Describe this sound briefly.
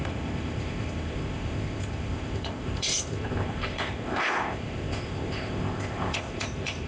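A ball-peen hammer tapping small steel plates on a steel welding table: a scattered series of sharp metallic knocks and clinks, some in quick runs, over a steady workshop hum.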